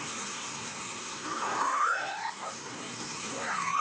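A steady rushing noise with a child's voice rising in a wail twice over it, the second climbing steeply and then held.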